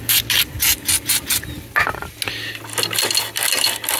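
Metal parts of a turntable mechanism being worked back and forth by hand after a soaking in WD-40: irregular clicks, rattles and scrapes, with one sharper knock about two seconds in. The stiff mechanism is being freed up.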